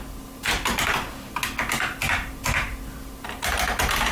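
Typing on a computer keyboard: quick runs of keystroke clicks, with short pauses between the runs.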